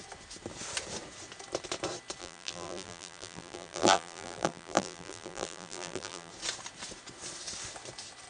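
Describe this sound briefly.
Slightly thick colored drawing paper being folded and creased by hand.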